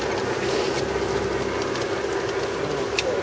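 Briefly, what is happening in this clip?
G-gauge model freight cars rolling over a trestle on a garden railway, their wheels clicking now and then over the rail joints above a steady hum.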